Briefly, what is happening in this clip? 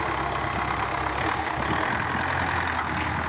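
Farm tractor's diesel engine running steadily as it pulls a disc harrow through tilled soil.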